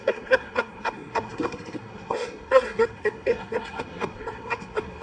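A person laughing in quick, pitched bursts, several a second, which stop abruptly a little before the end, leaving only a faint steady hum.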